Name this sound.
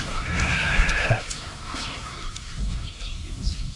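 goat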